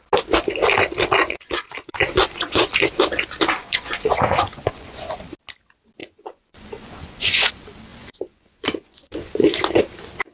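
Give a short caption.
Close-miked chewing and biting of grilled lamb skewer meat.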